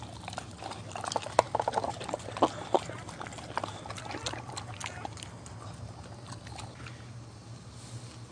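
Wet clicking and smacking from a dog, loudest and thickest about one and a half to two and a half seconds in, over a steady low hum.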